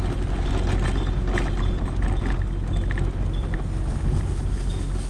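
Electric mobility scooter driving along an asphalt road: a steady low motor hum and tyre noise, with wind on the microphone.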